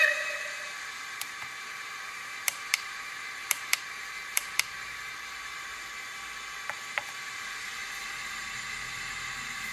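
Keypad buttons of a DSbluebox DCC command station clicking, several quick presses in pairs, after a brief pitched tone about a second long at the start. A faint low hum sets in near the end.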